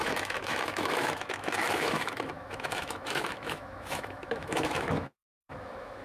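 Irregular rustling and crinkling handling noise with scattered sharp clicks, ending in one louder click about four and a half seconds in and a brief cut to silence.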